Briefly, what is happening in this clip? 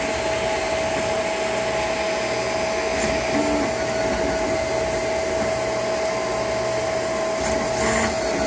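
3D printer printing: its cooling fans whir with a steady whine, under a low stepper-motor hum that starts and stops again and again as the print head and bed move.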